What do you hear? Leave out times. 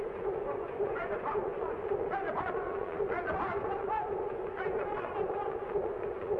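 Ship's engine-room machinery running loud and steady.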